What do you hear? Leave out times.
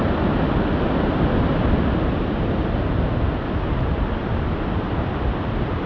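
Steady, even rush of a mountain waterfall's falling water.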